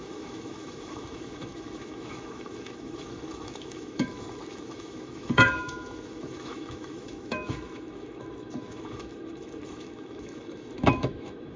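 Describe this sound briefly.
A kitchen knife chops green bell pepper on a wooden cutting board.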